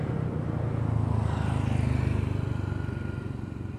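Small single-cylinder petrol engine driving a long-tail propeller on a bamboo raft, running steadily at a low, even note and growing quieter over the last second or so.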